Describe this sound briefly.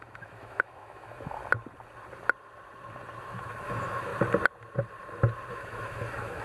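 Underwater sound from a camera submerged in a lake: muffled water noise with a steady low hum and many sharp clicks and knocks, breaking off abruptly several times.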